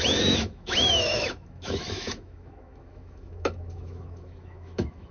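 Cordless drill with a step bit run in three short bursts, the motor whine rising and falling with each burst. After that comes a quieter low hum, with two sharp clicks near the end.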